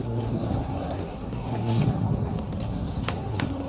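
An egg frying in hot oil in a nonstick pan on a portable butane stove: steady sizzling with many small pops and crackles.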